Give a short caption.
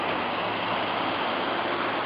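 Steady rush of water flowing through a shallow ford.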